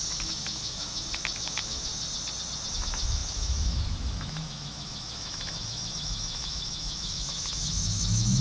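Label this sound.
insects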